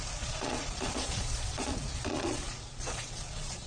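Black spatula stirring and scraping a thick ground spice mix through oil in a stainless steel pan, in about five short strokes.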